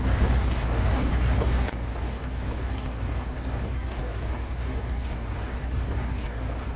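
Boat motor running steadily with a low hum. It drops in level about one and a half seconds in and carries on the same way.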